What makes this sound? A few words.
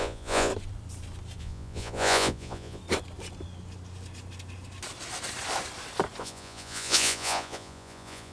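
hands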